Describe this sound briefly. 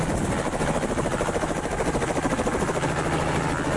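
Robinson R44 helicopter's rotor and piston engine running at close range as it lifts off from the ground and hovers low overhead.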